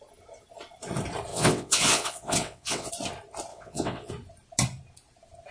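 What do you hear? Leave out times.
A perforated metal ladle stirring and scraping in an aluminium pressure cooker pot of thick vegetable curry.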